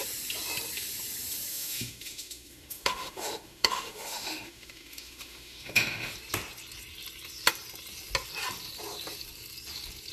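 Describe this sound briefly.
Metal spoon scraping and clinking against a pot and a ceramic plate as cooked fish stew is spooned out, a string of scattered sharp knocks.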